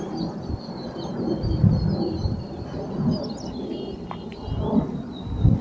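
Small birds chirping and twittering repeatedly in short high notes, over a low, uneven rumble.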